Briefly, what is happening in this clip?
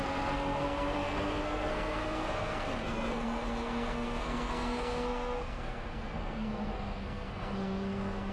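BMW E30 race car engine, heard from inside the cabin, running hard under racing load.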